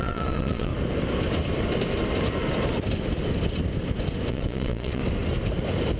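Steady rush of wind on the onboard microphone mixed with the rumble of a gravity soapbox cart's hard wheels rolling down an asphalt road.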